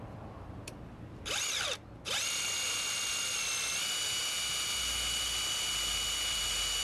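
Electric drill with a twist bit boring holes through a thin metal alcohol-stove windscreen. A short burst comes about one and a half seconds in, then a steady whine runs for about five seconds, steps up in pitch partway and winds down near the end.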